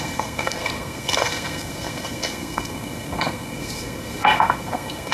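Dry Dragon Well tea leaves being tipped from a foil bag into a porcelain gaiwan: faint foil crinkling and light ticks of leaves dropping into the bowl, with one sharper click about four seconds in.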